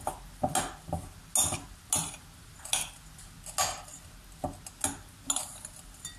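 Metal spoon stirring soaked fine bulgur in a textured glass bowl, clinking sharply against the glass at irregular intervals, roughly twice a second.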